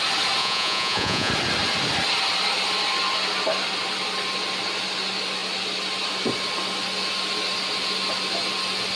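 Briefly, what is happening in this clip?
Large sawmill band saw running and cutting dry timber: a loud, steady hiss of the blade over a low motor hum.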